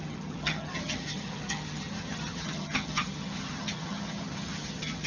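Noodles sizzling as they are stir-fried in a large wok, with a metal ladle clanking and scraping against the wok about eight times, at uneven intervals. A steady hum runs underneath.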